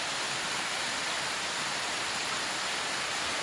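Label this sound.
waterfall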